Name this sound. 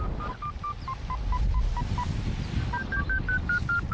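variometer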